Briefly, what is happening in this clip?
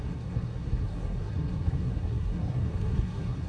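Steady low rumble of a car's engine and road noise heard from inside the cabin in slow traffic.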